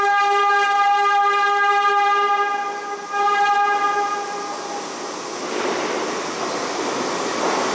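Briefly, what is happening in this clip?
R62A subway train running slowly along the platform.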